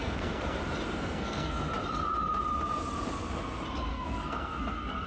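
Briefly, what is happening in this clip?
R179 subway train approaching on elevated track and pulling into the station.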